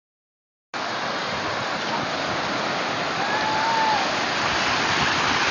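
Sea surf washing and foaming through the shallows in a steady rush, starting about half a second in, with a brief faint high call near the middle.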